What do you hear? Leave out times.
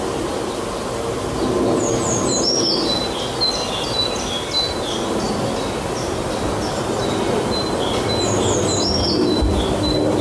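Small birds singing in the background.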